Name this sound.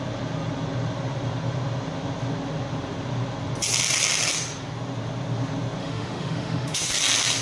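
MIG welder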